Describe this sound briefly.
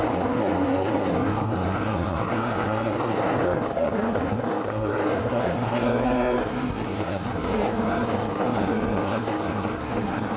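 Ferrari Testarossa's flat-twelve engine heard from inside the cabin while driving, its note climbing with the revs, breaking off at each gear change and climbing again, several times over. Steady road noise runs underneath.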